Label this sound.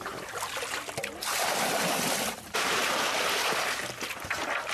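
water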